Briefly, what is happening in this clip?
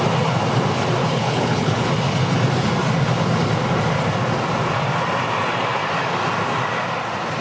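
Swiss Federal Railways (SBB) electric locomotive and container freight train passing close by.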